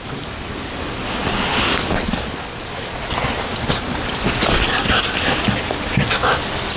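A puppy chewing and gnawing on a knotted rope toy: steady rustling with scattered sharp clicks and knocks.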